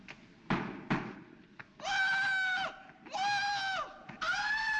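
Two sharp hits, then a man's high-pitched Tarzan-style jungle yell: two short whoops and then a long warbling yodel.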